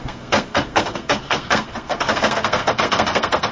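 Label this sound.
spoon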